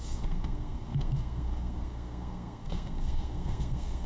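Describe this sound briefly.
Apple Pencil's bare plastic tip tapping and stroking on an iPad Pro screen covered with a paper-texture film: irregular sharp taps with soft scratching between them.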